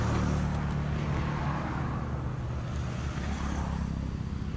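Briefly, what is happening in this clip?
Road traffic: cars and motorcycles passing on a road, engines running with several pass-bys.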